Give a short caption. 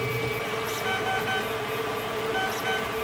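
Hypercube 300 CoreXY 3D printer printing: its stepper motors sound in short whining tones as the print head moves, over a steady fan hum.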